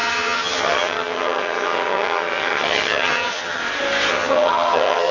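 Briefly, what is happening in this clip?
50cc two-stroke racing mopeds revving hard, engine pitch repeatedly climbing and falling as they brake into and power out of tight corners, with more than one engine heard at once at times.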